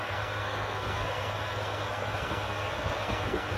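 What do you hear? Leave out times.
Tractor's diesel engine running steadily as it pulls a corn planter.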